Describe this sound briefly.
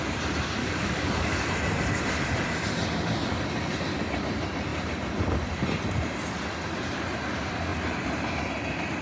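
Freight cars (tank cars, covered hoppers and gondolas) rolling past close by: a steady loud rumble and clatter of steel wheels on the rails.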